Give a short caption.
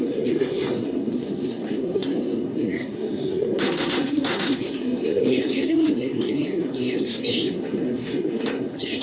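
Domestic pigeons cooing steadily, several at once, with repeated short flurries of wing flapping.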